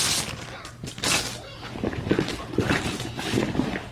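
Marbles rattling as they are shaken, dying away within the first half-second, then one short shake about a second in and a few faint clicks and knocks.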